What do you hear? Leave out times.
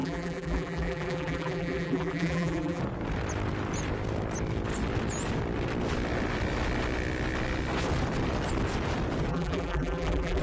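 Motorcycle engine running at road speed.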